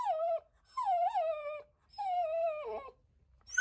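Dog whining at the door: repeated high, wavering whines, each about a second long, three and the start of a fourth near the end. The whining is the dog's signal that it wants to go outside.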